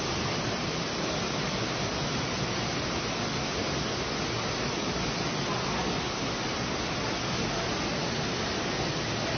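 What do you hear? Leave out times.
Waterfall pouring into a rock pool.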